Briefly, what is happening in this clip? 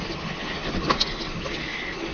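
Mountain bike riding along a trail: steady rumbling tyre and ride noise.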